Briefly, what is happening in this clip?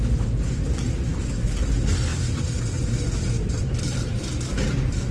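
City street ambience at night dominated by the steady low rumble of a nearby vehicle engine running, with scattered clicks and taps.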